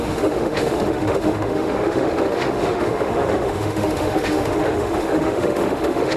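A small engine running steadily at a constant speed, with a faint high click about every two seconds.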